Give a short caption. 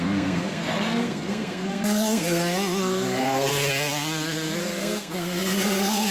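Several motocross bikes racing, their engines revving up and dropping back over and over as the riders open and close the throttle and shift gear; the overlapping engine notes rise and fall in pitch.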